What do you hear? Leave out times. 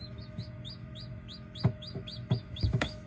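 Newly hatched chicks peeping inside an incubator.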